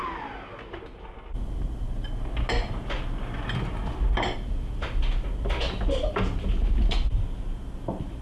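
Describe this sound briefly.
Electric stand mixer running steadily while it beats eggs and sugar.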